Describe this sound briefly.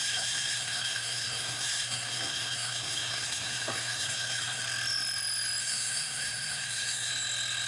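PM25-MV benchtop mill's 1 kW spindle motor running steadily, a constant hum with a high whine.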